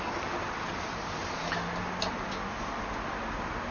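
Steady low background hiss, with a faint brief hum about halfway through and a couple of faint clicks.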